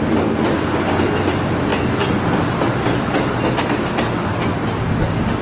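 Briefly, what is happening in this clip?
A train running on rails, its wheels clacking over the rail joints.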